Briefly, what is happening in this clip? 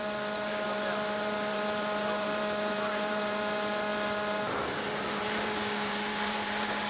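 B-1B main landing gear retracting on its hydraulics, under a loud, steady machine whine made of several fixed tones.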